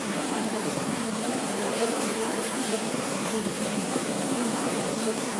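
Steady rushing of a ferry's churning propeller wake, with a steady engine hum underneath.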